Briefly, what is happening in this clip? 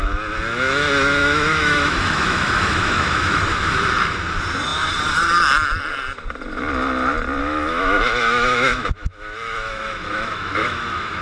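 KTM 250 SX two-stroke motocross bike engine racing, its pitch rising and falling again and again as the throttle opens and closes, over a steady rush of wind.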